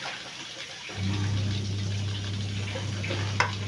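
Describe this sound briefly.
A metal spatula scraping and clinking against an aluminium kadai as potatoes and okra are stirred and fried.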